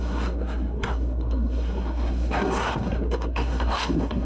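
Hardcover picture book handled and its cover opened: brief rustling and scraping of paper and card about two and a half seconds in and again near the end, over a faint steady hum.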